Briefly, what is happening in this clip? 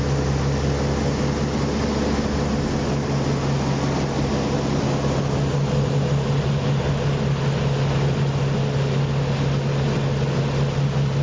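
Motorboat engine running under way at a steady speed, a constant low drone over the rushing hiss of water.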